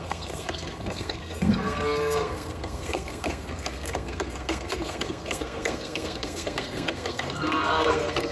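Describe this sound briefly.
Calves mooing.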